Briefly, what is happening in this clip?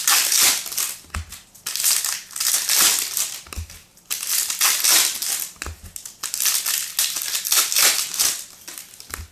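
Foil trading-card pack wrappers (Bowman Chrome hobby packs) being torn open and crinkled by hand, one pack after another.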